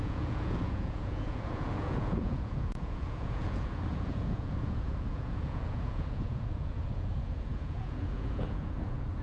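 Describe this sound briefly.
Wind buffeting the microphone over the steady low road noise of a car driving.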